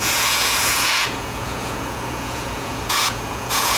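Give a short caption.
Gravity-feed airbrush spraying paint: an air-and-paint hiss in four bursts that start and stop sharply as the trigger is worked, two short puffs and two longer passes.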